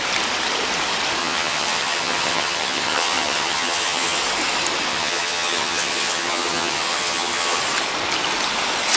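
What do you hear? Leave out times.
Steady rushing of a river's current flowing past the bank.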